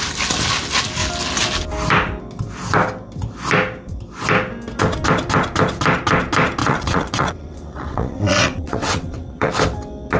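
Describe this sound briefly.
Kitchen knife chopping food on a cutting board, in runs of quick, even strokes with short pauses between them.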